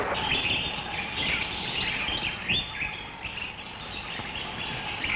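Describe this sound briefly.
Soundtrack effect of the open sea: a steady rush of waves and water.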